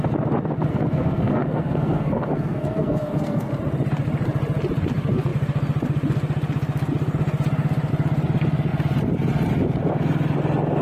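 Motorcycle engine running steadily while riding, a low even engine note that eases slightly about three seconds in.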